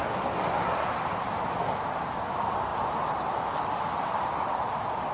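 Steady noise of road traffic passing close by, mostly the rush of tyres on pavement with engine sound blended in.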